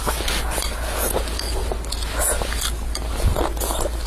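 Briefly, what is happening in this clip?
A person eating close to the microphone, biting, chewing and crunching through braised squid and chicken feet in a dense run of short wet clicks, over a steady low hum.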